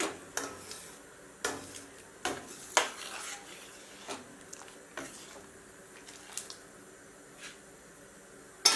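Metal ladle stirring tomato sauce in a stainless steel pot, clinking and scraping against the pot's sides and bottom in irregular knocks about once a second, with a louder, longer scrape near the end.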